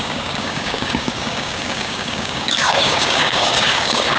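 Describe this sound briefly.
Mixed-vegetable curry sizzling in an iron kadai over a wood fire as peas go in.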